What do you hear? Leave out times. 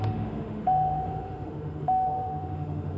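A 2019 GMC Sierra 2500's 6.0-liter V8 gas engine starts up and settles into a steady idle.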